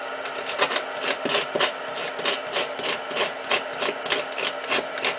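Hand work with wire and parts at a workbench: a rapid, irregular run of scratchy clicks, about four a second, starting about half a second in, over a steady low hum.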